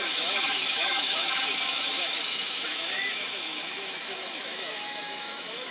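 A crowd of spectators shouting and cheering, many voices overlapping, slowly fading.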